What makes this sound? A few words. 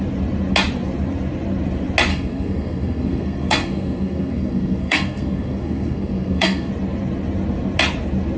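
metronome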